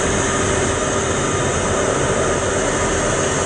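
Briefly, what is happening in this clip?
Steady cockpit noise of an F-16 fighter jet in flight, heard inside the closed canopy: the jet engine and rushing air, with a few faint steady tones.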